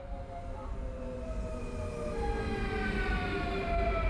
clervaux, train station
At the Clervaux train station at noon on a hot and windy summer day.
People waiting for the hourly arriving train. The train drives into the station, people enter, a whistle, the train leaves.
Clervaux, Bahnhof
Am Bahnhof von Clervaux um die Mittagszeit an einem heißen und windigen Sommertag. Menschen warten auf den stündlich eintreffenden Zug. Der Zug fährt in den Bahnhof ein, Menschen steigen ein, ein Pfeifen, der Zug fährt ab.
Clervaux, gare ferroviaire
Midi à la gare ferroviaire de Clervaux, un jour d’été chaud et venteux. Des personnes attendent le train qui arrive toutes les heures. Le train entre en gare, des passagers montent, le train repart.
Project - Klangraum Our - topographic field recordings, sound objects and social ambiences